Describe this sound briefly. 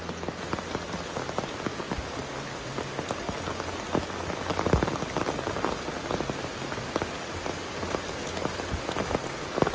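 Steady rain falling on leaves and a muddy forest path, with many individual raindrops ticking sharply close by.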